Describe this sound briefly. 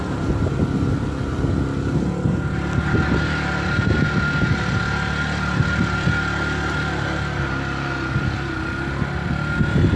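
Motorcycle engine running at a steady pace on a rough dirt track.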